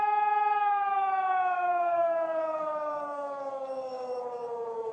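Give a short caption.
Outdoor alarm siren sounding the fire-brigade call-out.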